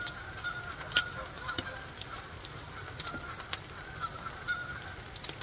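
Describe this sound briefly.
A flock of geese honking faintly and repeatedly, with scattered sharp clicks.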